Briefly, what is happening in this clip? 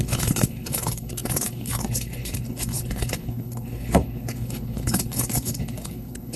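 Chef's knife tapping and scraping across the crackling-crisp skin of spit-roasted rolled pork belly (cebuchon): a rapid, irregular run of sharp clicks and crunches. This is a crispy test, and the hard, crackly sound shows the skin has roasted crisp. A steady low hum runs underneath.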